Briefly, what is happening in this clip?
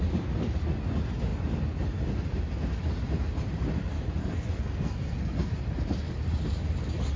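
Norfolk Southern freight train rolling steadily past at close range, with a continuous heavy rumble and steel wheels clicking over the rail joints.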